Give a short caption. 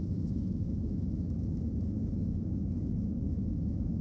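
Airbus A320-family airliner's jet engines at takeoff thrust, heard from inside the cabin as a loud, steady low rumble through liftoff and the initial climb.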